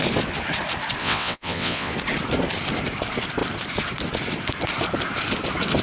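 Footsteps crunching through dry leaf litter and twigs on a forest trail, sped up fourfold so the steps run together into a fast, irregular patter of crackles. The sound breaks off sharply for an instant about a second in.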